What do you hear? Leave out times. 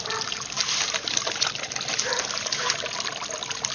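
Water from a homemade stoneware-jar fountain splashing and trickling steadily down into a small pond.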